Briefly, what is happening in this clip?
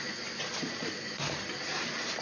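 Hands kneading a ball of cooked rissol dough on a granite countertop: soft dull pats and presses at an irregular pace.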